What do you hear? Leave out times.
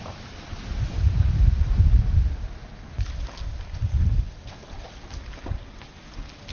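Cars driving slowly along a rutted, waterlogged dirt road, engine rumble and tyres in mud and puddles.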